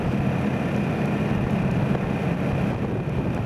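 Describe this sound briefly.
Steady wind rush on the microphone and road noise of a vehicle driving along at an even speed, with a thin steady high tone running through it.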